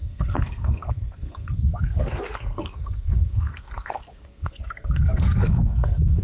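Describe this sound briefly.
Kayak paddle strokes in calm water: water splashing and dripping off the blades in short, irregular patters.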